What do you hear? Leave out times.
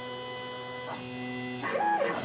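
Stepper motors of a Sieg KX1 benchtop CNC machine driving its axes as a drag knife cuts a laminated film label.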